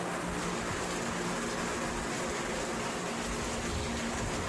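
Heavy rain falling steadily on garden plants, lawn and paving, an even hiss of water.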